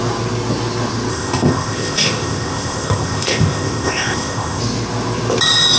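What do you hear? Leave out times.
A Savannah cat scrambling on and around a cardboard case of beer: scattered light knocks and taps as its paws hit the box.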